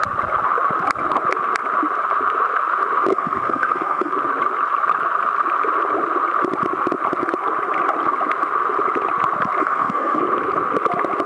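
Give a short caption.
Underwater sound picked up through a camera's waterproof housing: a steady rushing noise with gurgling water movement and scattered faint clicks.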